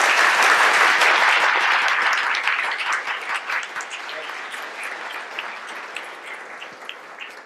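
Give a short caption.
Audience and panel applauding.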